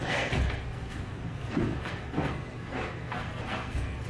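Heavy, irregular footsteps thudding on a wooden floor as a man walks carrying a person on his back, several separate thumps a second or so apart.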